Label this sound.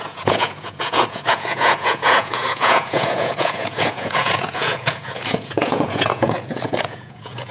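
knife cutting cardboard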